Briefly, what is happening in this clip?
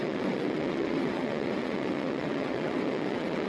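Steady rush of flowing river water, an even noise without rhythm or break.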